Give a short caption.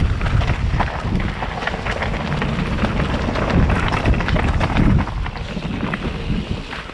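Mountain bike descending a dirt forest trail, heard from a helmet camera: wind rushing over the microphone and tyres rolling over dirt and roots, with frequent short rattles and knocks from the bike.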